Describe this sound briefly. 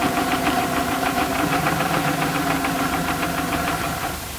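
Sewing machine stitching a fabric-covered belt.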